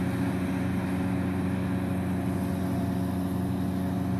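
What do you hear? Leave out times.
Laverda M132 combine harvester's diesel engine running at steady working speed with a constant hum while the machine cuts a rice paddy on its tracks.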